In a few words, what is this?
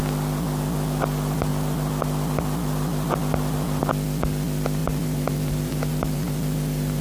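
hum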